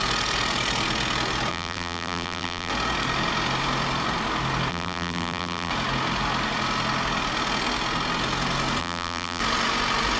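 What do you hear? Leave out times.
Promex A550 wheeled excavator's diesel engine running steadily as it digs.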